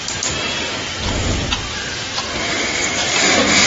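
Computer mouse clicked: two sharp quick clicks about a third of a second in, a couple of fainter ticks after, otherwise near silence. A soft swell of noise rises just before the end.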